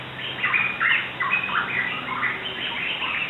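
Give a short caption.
A flock of birds chirping.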